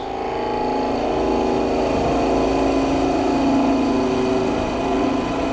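Wood lathe running while a skew chisel takes a planing cut along the spinning spindle: a steady hum with the hiss of the cut, growing louder about half a second in and easing off near the end.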